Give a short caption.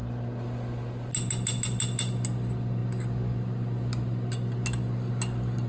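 Microwave oven running with a steady hum.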